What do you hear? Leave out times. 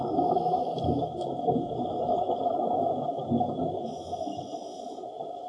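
Underwater sound of a scuba diver breathing through a regulator.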